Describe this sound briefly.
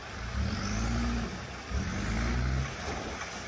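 Off-road 4x4 engine revved in repeated short bursts, its pitch rising with each blip.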